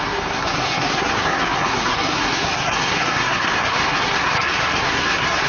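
An engine idling steadily, an even hum with no change in speed.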